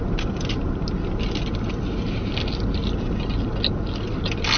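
Scattered crunches and clicks of a crispy fried birria taco being bitten and chewed, with aluminium foil crinkling, over a steady low rumble inside a car. One louder crunch comes near the end.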